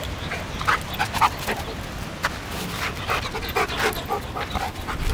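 Golden retriever panting in quick, irregular breaths, with a brief low rumble near the end.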